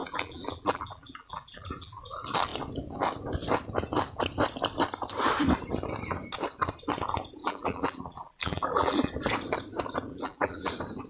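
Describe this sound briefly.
Close-up mouth sounds of a man eating by hand: open-mouthed chewing with irregular wet smacks and clicks as he eats rice and crispy fried grasshoppers.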